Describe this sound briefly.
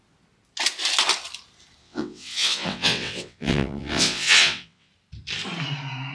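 Intermittent knocks, scrapes and clatter of hand work on a concrete footing: wooden blocks and a tape measure being set down and moved.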